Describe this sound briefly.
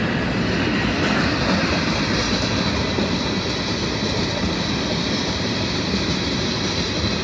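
Train passing close at speed.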